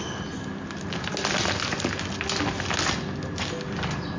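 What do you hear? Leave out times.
Plastic packet of filo pastry sheets crinkling as it is handled.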